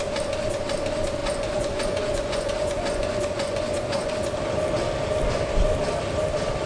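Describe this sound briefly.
1904 Sulzer tandem-compound steam engine running, with a rapid, even clicking from its working parts over a steady hum.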